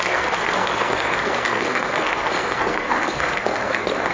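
Audience applauding: many hands clapping in a dense, steady patter, loud throughout.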